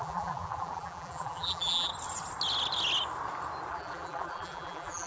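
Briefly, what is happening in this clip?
Small songbirds chirping.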